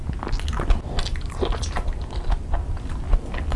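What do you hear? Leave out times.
Close-miked eating: a person chewing and smacking on mouthfuls of spiced rice and meat eaten by hand, with many short, wet mouth clicks.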